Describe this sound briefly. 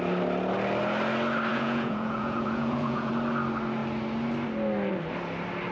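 The 2004 Dodge Ram SRT-10's 8.3-litre Viper V10 revs up hard as the truck launches with its rear tyres spinning and squealing.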